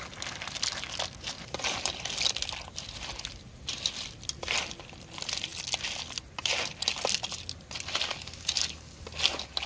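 Irregular clattering and crackling of mussel shells knocking together and against a metal pan, in quick uneven bursts of clicks and crunches.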